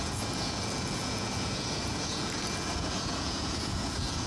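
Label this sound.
background rumble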